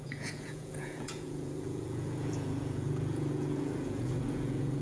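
A low, steady engine-like hum that swells a little past the middle, with a few light clicks within the first second or so.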